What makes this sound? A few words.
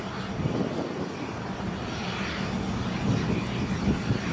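jet engine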